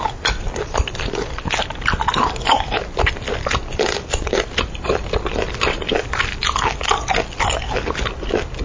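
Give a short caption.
Close-miked biting and chewing of a large octopus tentacle, with many short, wet mouth clicks throughout.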